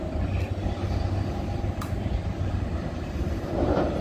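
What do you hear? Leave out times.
EXO commuter train of bilevel coaches passing on an elevated track at a distance: a steady rumble of wheels on rail.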